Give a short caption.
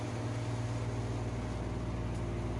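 Steady mechanical hum of running air-conditioning plant machinery.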